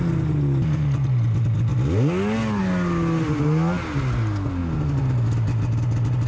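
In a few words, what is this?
snowmobile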